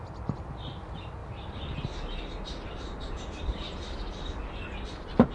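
Budgerigars chirping and chattering in many short, high chirps. A single sharp knock near the end.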